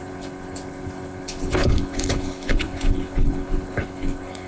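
Handling noises from a small bottle and its shipping bag: a few soft knocks and rustles, loudest about two seconds in, over a steady electrical hum.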